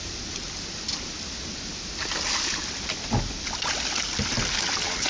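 Water splashing and slapping in a quick irregular series from about two seconds in, over a steady rushing hiss of water.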